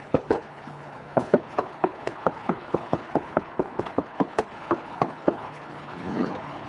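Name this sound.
knocking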